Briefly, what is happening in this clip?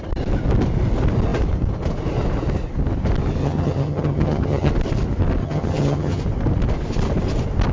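Amtrak Silver Star passenger train's locomotive horn blowing a steady chord.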